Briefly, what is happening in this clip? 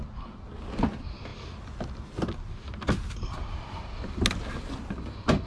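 Clicks, knocks and clatter of hard plastic and sheet metal as a discarded washing machine is handled.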